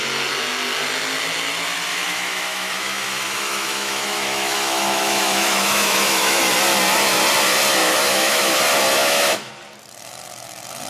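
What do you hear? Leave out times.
Super-modified four-wheel-drive pulling trucks' engines at full throttle under load on the sled. The first engine's pitch climbs and holds high.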